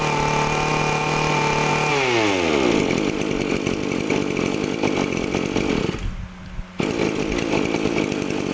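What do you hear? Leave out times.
HiKOKI (Hitachi) CG23 23 cc two-stroke brush cutter engine running at high throttle, a crisp engine note.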